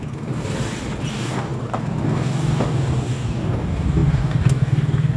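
A motor vehicle's engine close by, a low, pulsing hum that grows louder through the second half as a car passes. It sits over the steady rattle and road noise of a bicycle on a rough gravel street, with scattered sharp clicks.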